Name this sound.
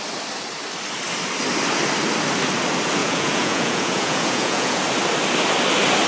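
ocean waves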